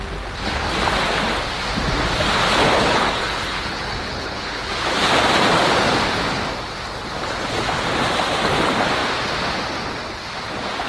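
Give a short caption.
Small waves breaking and washing up on a sandy, pebbly beach.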